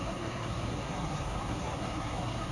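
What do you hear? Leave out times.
2002 International Paystar truck's diesel engine idling steadily.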